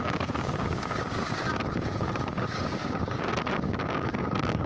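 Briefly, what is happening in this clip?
Helicopter taking off and climbing away: a steady turbine whine over loud rotor noise, with wind buffeting the microphone.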